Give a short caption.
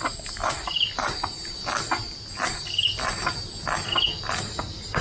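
Kitchen knife chopping soup celery leaves on a plastic cutting board.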